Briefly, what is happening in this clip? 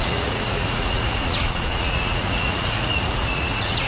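Steady rushing of a waterfall, with short bird chirps scattered over it and a thin, steady high-pitched tone throughout.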